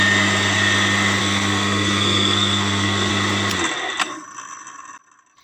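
The electric motor of an AL-KO Easy Crush MH 2800 garden shredder runs with a steady hum and whir. About four seconds in it is switched off with a click and winds down.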